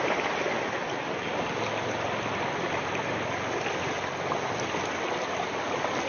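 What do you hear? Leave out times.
Shallow, fast-flowing rocky river running over stones: a steady rush and babble of moving water, heard close to the surface, with slow, slight swells in loudness.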